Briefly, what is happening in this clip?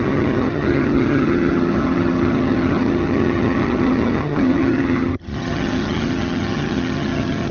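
ATV engine running while being ridden, its pitch rising and falling over and over as the throttle is worked.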